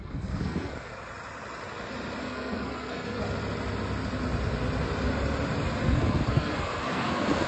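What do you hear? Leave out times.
Sinotruk HOWO dump truck's WD615.47 inline-six turbodiesel running as the truck drives, growing louder as it comes close.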